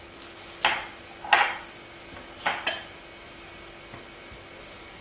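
A handful of short knocks, scrapes and one light metallic clink as a knife and a wooden spatula are handled around a nonstick frying pan, pushing a pat of butter across the pan, over a faint steady hum.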